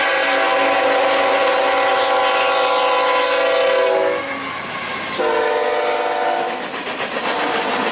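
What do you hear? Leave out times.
Norfolk Southern freight train rolling past with steady wheel-on-rail clatter.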